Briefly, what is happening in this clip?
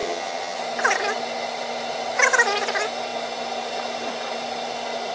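About 7.5 gallons of water heated by a 5500 W Camco electric element in a stainless keg at about 190°F, just short of a boil: a steady rushing noise from the element's bubbling.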